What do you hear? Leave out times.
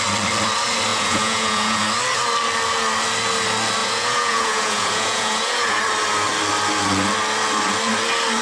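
Chainsaw cutting through a log in long runs.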